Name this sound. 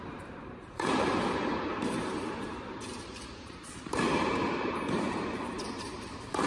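tennis racket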